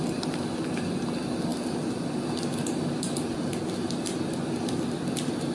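Scattered light clicks and scratches of a kitten's claws on a corrugated cardboard scratcher as it paws a plush toy, over a steady low hum.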